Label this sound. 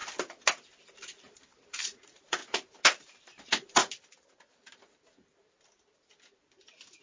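cable trunking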